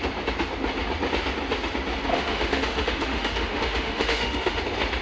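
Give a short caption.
Freight train of container wagons hauled by a DD51 diesel locomotive rolling past, the wagon wheels clattering steadily over the rail joints.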